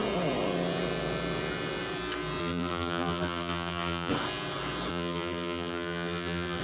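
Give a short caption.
Cordless electric pet clippers running steadily as they shave matted fur off a long-haired cat.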